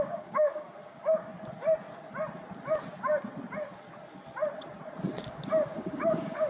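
Hunting dog baying at wild boar, barking over and over at about two barks a second.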